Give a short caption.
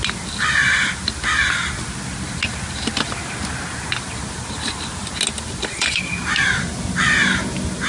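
A crow cawing.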